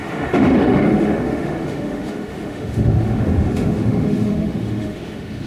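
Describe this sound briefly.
Thunder rolling over steady rain.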